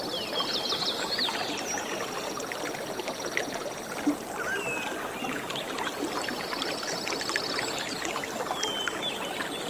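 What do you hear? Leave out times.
Mountain river running over rocks, a steady rush of water, with small birds singing above it in short chirps and rapid trills.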